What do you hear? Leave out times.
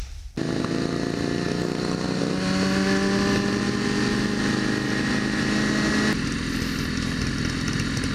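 BMW S1000RR motorcycle engine revving and pulling, its pitch climbing in several long sweeps with a steady rush of noise between them.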